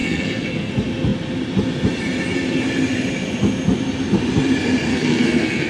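PKP Intercity passenger coaches rolling past, a steady rumble with their wheels knocking irregularly over rail joints and faint high steady tones above it.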